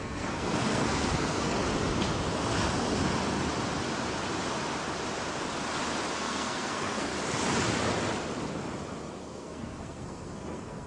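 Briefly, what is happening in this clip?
Surf washing onto a sandy beach, with wind buffeting the microphone.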